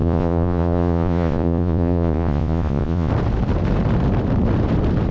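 Wind from freefall rushing over the microphone of a skydiver's helmet-mounted camera: a loud, steady roar with no breaks.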